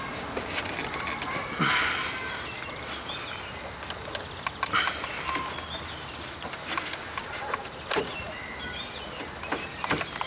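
Scattered small metallic clicks and clinks of a socket and extension bar being turned by hand on a bolt in a car's engine bay. A brief scrape comes about one and a half seconds in, and one sharp click comes about seven and a half seconds in.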